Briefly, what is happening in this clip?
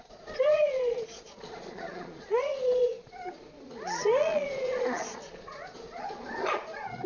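A litter of Jack Russell Terrier puppies whining and yelping: many short cries that rise and fall in pitch, often overlapping, with a few louder, lower cries among them.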